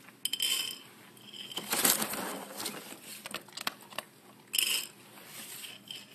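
German Shorthaired Pointer eating dry kibble from a stainless steel bowl: crunching, with pieces clinking against the metal, the loudest burst about two seconds in.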